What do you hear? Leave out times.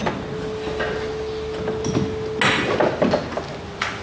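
Metallic clinks and knocks of hand work in a car's engine bay as the accessory drive belt is taken off.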